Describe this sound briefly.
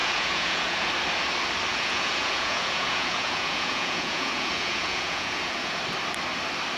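Airbus A320-232's twin IAE V2500 turbofan engines running at high power during the takeoff roll.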